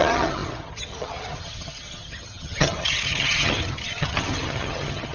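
Mountain bike riding over dirt jumps: tyres rolling on dirt and wood, with freehub ticking. A short rising squeal right at the start, a sharp knock about two and a half seconds in with a burst of rolling hiss after it, and a softer knock a little later.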